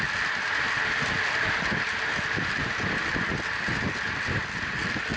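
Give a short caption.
Wind rushing and buffeting over a track bike's onboard camera at about 30 mph, with the steady rolling noise of the bike's tyres and chain on the track.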